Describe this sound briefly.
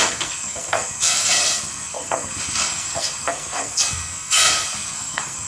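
A silicone spatula stirring palm sugar syrup in a stainless steel pot, knocking and scraping against the pot with a series of short, irregular clicks.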